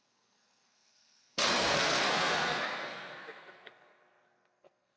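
A firecracker exploding once, about one and a half seconds in: a single very loud bang that overloads the recording, followed by a long echo off the concrete walls that dies away over about two seconds.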